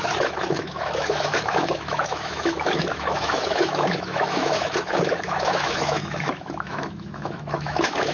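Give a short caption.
Muddy water splashing and sloshing in a basin as plastic toy trucks are scrubbed and pushed through it by hand, in a continuous run of small irregular splashes.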